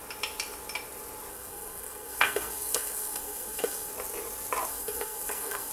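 Chopped onion tipped into hot olive oil in a frying pan, at first with a few light clicks. About two seconds in it starts sizzling, and the stirring utensil clicks and scrapes against the pan.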